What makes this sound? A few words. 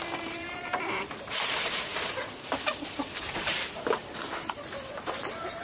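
rooster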